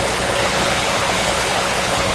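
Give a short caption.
Allis-Chalmers WD-45 Diesel tractor's six-cylinder diesel engine running as the tractor is driven slowly.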